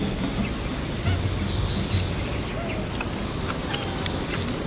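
Outdoor ambience: a short, high-pitched trilled chirp repeats about every second and a quarter over a steady background hiss, with a few faint lower calls from animals.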